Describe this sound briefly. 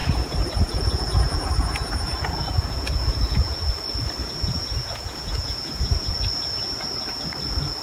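Insects chirring in one steady, unbroken high-pitched tone, over a faint uneven low rumble.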